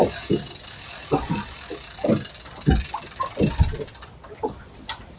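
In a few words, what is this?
fishing tackle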